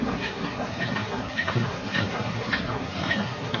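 CPR training manikin clicking with each chest compression, a steady rhythm of about two clicks a second.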